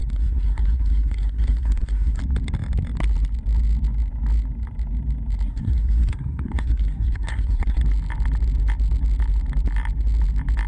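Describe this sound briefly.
Steady, loud low wind rumble buffeting the microphone of a camera moving along a road, with scattered faint ticks and taps over it.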